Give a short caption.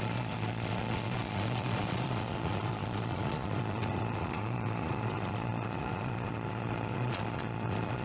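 Ford F150's 5.0 L V8 gas engine idling steadily, with a few faint clicks over it.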